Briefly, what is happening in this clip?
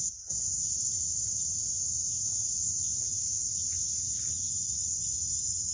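Cicadas singing in a dense, steady high-pitched buzz that briefly cuts out several times.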